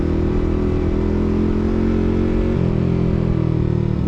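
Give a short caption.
Yamaha MT-15 motorcycle's single-cylinder engine running steadily while riding down a steep road, its pitch drifting gently up and down with the throttle.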